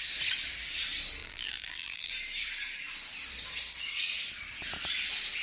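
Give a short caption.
Budgerigars chattering and warbling without a break, a dense run of quick high chirps and squawks.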